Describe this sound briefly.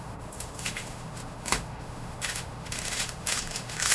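Foil wrapper of a trading card pack crinkling as it is handled and opened.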